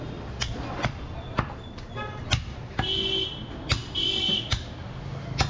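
Butcher's cleaver chopping goat meat and bone on a wooden chopping stump: about seven sharp strikes at an uneven pace. Two short high buzzing tones sound a little after the middle, over a steady background din.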